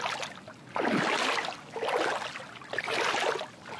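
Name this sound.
water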